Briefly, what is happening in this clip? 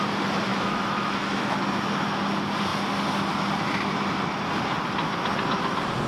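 Heavy diesel engines of a Volvo EC950F excavator and Volvo A60H articulated dump truck running steadily under load while the excavator digs and loads.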